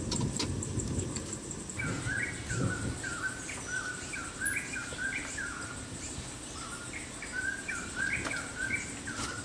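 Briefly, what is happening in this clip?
Small birds chirping in short repeated calls over a steady high insect buzz.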